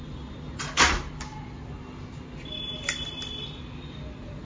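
Fingers mixing rice and dal on a steel plate: a single sharp tap about a second in, then a few faint clicks and soft wet sounds of the food being worked, over a low steady hum.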